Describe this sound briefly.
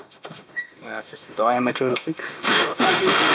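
DeWalt cordless drill driving a 111 mm hole saw into the sheet-steel front guard panel in stop-start bursts.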